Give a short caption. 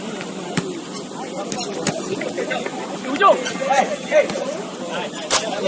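Players shouting short calls to each other during a football match, with several sharp thuds of the ball being kicked.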